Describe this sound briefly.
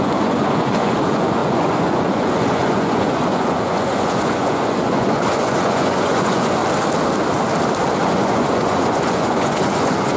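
Small sea waves washing against a flat rocky shore: a steady rush of surf.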